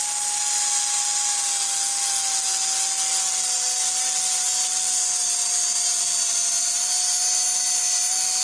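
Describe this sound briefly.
Ryobi corded angle grinder with a cut-off disc cutting a steel bar: a steady high whine over a grinding hiss.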